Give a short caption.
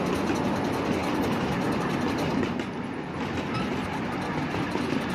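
Miniature park train running along its narrow-gauge track, heard from a passenger car.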